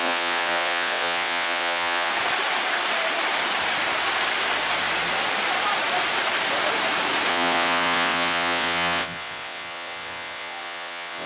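Small waterfall and stream rushing steadily over rock. About nine seconds in it drops suddenly to a quieter level.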